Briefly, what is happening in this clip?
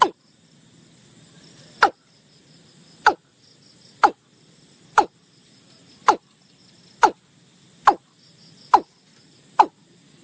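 Watercock calling.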